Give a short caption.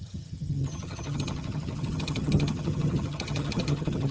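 Bosch Tassimo pod coffee machine starting a brew.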